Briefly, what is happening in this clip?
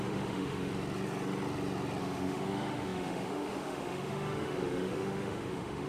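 Walk-behind rotary lawn mower's small gasoline engine running steadily at a constant speed while mowing grass.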